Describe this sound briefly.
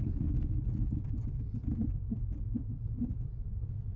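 Low rumble of a Kia Picanto's tyres and suspension on an unpaved gravel road, heard from inside the cabin.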